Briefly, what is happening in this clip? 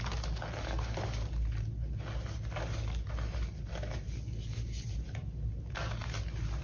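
Reformed gym chalk being crushed and crumbled by hand into a bowl of loose chalk powder: irregular crunchy crackling with softer powdery squishing.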